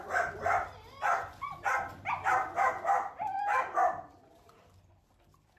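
Retriever-mix puppies barking: about nine sharp barks in quick succession over roughly four seconds, then quiet.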